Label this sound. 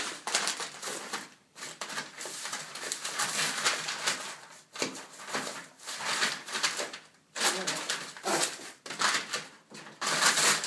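newspaper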